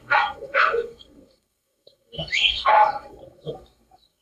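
Short animal calls: two quick sharp ones in the first second, then a louder one about two and a half seconds in, and a faint one shortly after.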